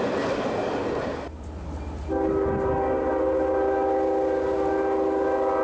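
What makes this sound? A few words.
freight train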